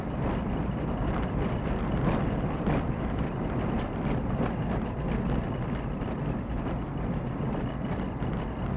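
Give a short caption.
Car driving along a mountain forest road, its tyre and engine noise picked up by a dashboard camera inside the cabin.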